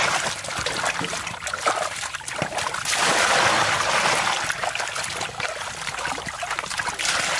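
Water poured from a container into a large basin of corn cobs, splashing down into the water, while hands swish and rub the cobs. The pour surges three times: near the start, about three and a half seconds in, and near the end.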